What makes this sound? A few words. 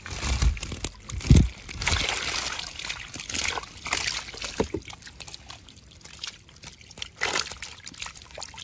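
water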